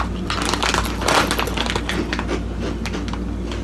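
Crinkly snack bag rustling and crackling as a hand digs into it for chili-and-lemon rings. The crackling is loudest about a second in and thins out to a few light rustles.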